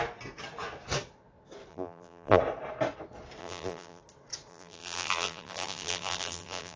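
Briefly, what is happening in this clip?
Foil trading-card booster pack being torn open and its wrapper crinkled by hand.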